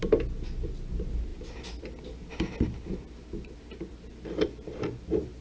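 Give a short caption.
Light irregular clicks and knocks as a wood blank in a mini lathe's 4-jaw chuck and the spindle handwheel are turned and handled by hand.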